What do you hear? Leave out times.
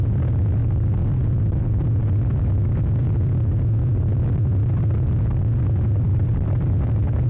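Storm wind blasting an outdoor camera's microphone.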